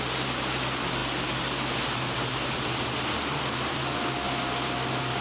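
Waterfall about 35 metres high pouring steadily: an even, unbroken rush of falling water, with a low steady hum underneath.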